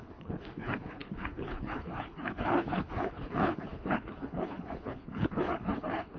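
Horse walking on a dirt forest trail: a steady run of muffled hoof steps, a few each second, mixed with rubbing and scraping noises.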